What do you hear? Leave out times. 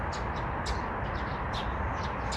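Small songbirds chirping and twittering in the trees.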